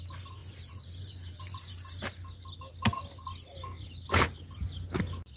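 A long-handled spade is driven into garden soil: about four dull strikes in the second half as the soil is dug over. Faint bird chirps sound in the background.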